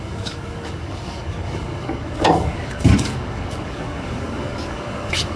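Two thumps on a van's metal body about half a second apart, the second louder and deeper, over a low steady background.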